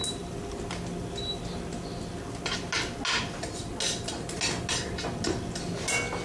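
Dishes and utensils clinking and knocking on a kitchen counter as food is handled. A quiet start, then a run of irregular clinks from about two and a half seconds in.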